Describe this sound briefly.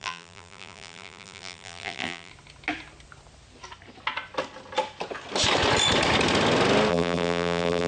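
Small single-cylinder lawnmower engine on a Craftsman push mower: a few handling clicks and knocks.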